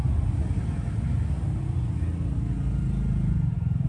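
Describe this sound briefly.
Steady low rumble of road traffic, with a vehicle engine's hum wavering in pitch.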